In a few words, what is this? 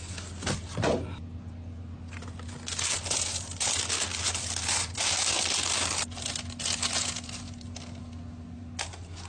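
tissue paper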